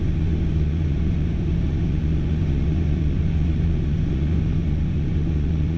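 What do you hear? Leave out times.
Single-engine light airplane's piston engine and propeller running steadily in flight, heard from inside the cockpit as a loud, continuous drone.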